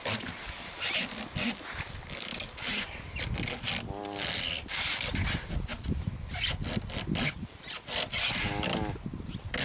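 A cow rubbing and scraping her muzzle around inside a plastic calf sled, making repeated irregular scraping strokes on the plastic. Twice, midway and near the end, the rubbing turns into a short wavering squeal.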